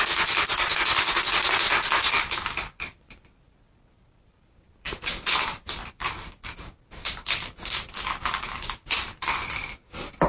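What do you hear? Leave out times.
Aerosol spray-paint can hissing.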